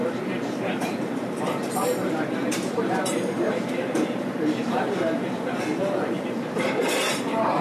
Chicago O'Hare International Airport (ORD), Bessie Coleman Dr, Chicago, IL, USA - Stefani's Tuscan Café ambience
World Listening Day recording of the café ambience before boarding